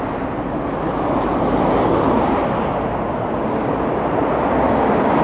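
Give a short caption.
City road traffic: car tyres and engines passing on a wide street.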